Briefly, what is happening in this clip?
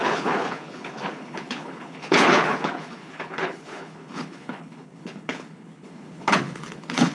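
A large sheet of vinyl car-wrap film being handled: irregular crinkling and rustling, with scattered clicks and a few louder crackles.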